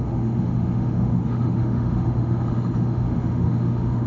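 Steady low background hum, unchanging throughout: room tone.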